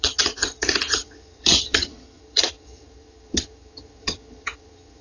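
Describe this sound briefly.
Fingers working on an opened smartphone make scattered light clicks and taps.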